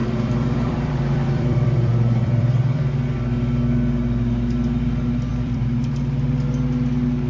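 Steady low mechanical hum like a running engine, with a few faint high clicks in the second half.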